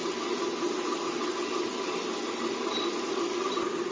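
Ground masala paste bubbling in oil in an aluminium pressure-cooker pan, over a steady low drone.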